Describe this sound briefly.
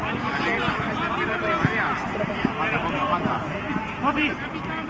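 Overlapping shouts and chatter of footballers calling to each other during play, with a couple of sharp knocks.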